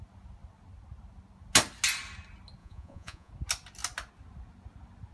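A PCP air rifle fires once, and a fraction of a second later the pellet strikes a metal target with a short ring. About a second and a half after that come four sharp clicks in quick succession.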